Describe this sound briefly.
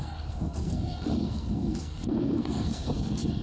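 Beach ambience.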